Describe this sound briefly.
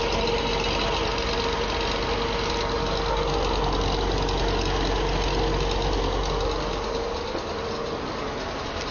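Old Fasco ceiling exhaust fan running, with a steady hum and a rattle; it is slightly squeaky and very rattly.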